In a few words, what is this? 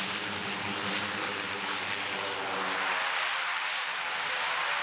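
turboprop aircraft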